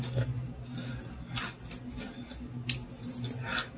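A person chewing a graham cracker dipped in chocolate peanut butter with mouth closed, giving a few short, faint crunches. Near the end a loud hummed vocal sound, rising then falling in pitch, breaks in.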